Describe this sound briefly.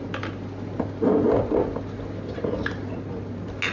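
A metal spoon clinking in a plastic measuring jug while glass sauce bottles are handled and set down on a countertop.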